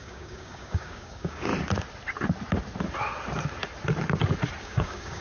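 Footsteps crunching in snow: a run of irregular steps that starts about half a second in.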